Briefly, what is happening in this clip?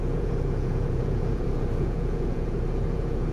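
Volvo B7RLE bus's six-cylinder diesel engine idling steadily, heard from inside the passenger saloon as an even, low drone.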